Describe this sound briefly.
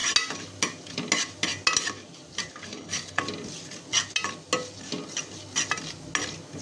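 A ladle stirring and scraping around the base of a pressure cooker in a run of quick clicks and scrapes, over cumin, fennel and a cinnamon stick sizzling in hot oil as they are tempered.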